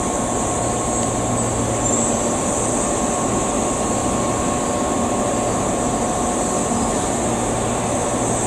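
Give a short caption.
Steady hum and whine of an electric train standing at a station platform, its air conditioning and electrical equipment running, over a constant high hiss.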